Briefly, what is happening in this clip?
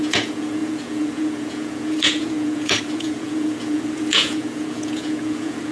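Chef's knife slicing button mushrooms, the blade knocking sharply on a wooden cutting board several times at irregular intervals, over a steady low hum.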